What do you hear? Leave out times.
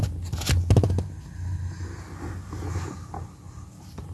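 Handling noise on a handheld phone.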